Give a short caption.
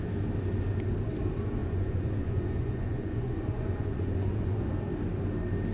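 Steady low drone of a car ferry's engines and onboard machinery, heard inside the ship.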